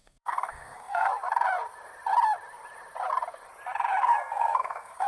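Crane calls: a series of about seven calls, each under a second long, separated by short gaps and beginning about half a second in, over a steady recording hiss.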